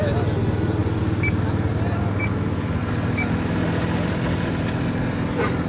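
A small car engine idling steadily. Three short, high beeps sound about a second apart early in the clip.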